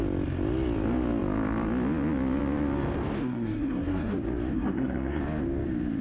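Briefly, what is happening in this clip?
KTM 250 SX-F four-stroke single-cylinder motocross engine under hard riding, its pitch rising and falling continuously with throttle and gear changes.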